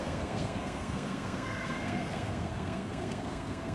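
Steady, fairly loud rumbling background noise with no clear source, with a few faint clicks over it.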